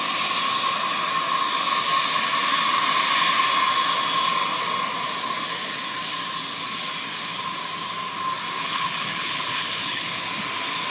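Dassault Falcon 50's three turbofan engines whining at taxi power: a steady high whine over a rushing hiss, a little louder about three to four seconds in.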